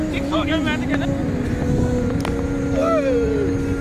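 A cricket bat striking a taped tennis ball once with a sharp crack about two and a half seconds in, amid players' shouts and calls over a steady low rumble.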